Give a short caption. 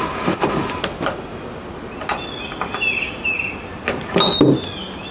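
Hand brace with an auger bit boring into a poplar log: a dense crunching, squeaking cutting sound with many sharp clicks.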